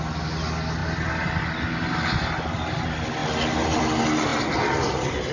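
Racing motorcycles running hard along a circuit straight. The engine note swells as a bike passes close about three and a half seconds in, then fades. A single sharp pop comes about two seconds in.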